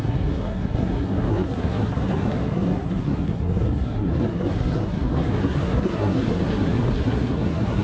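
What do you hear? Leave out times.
Wind blowing over the microphone of a GoPro action camera on a moving car, a steady rumble with no breaks, mixed with tyre and road noise.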